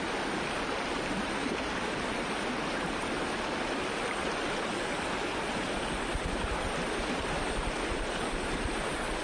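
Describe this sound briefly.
Rushing water of a fast, shallow river rapid, a loud steady rush.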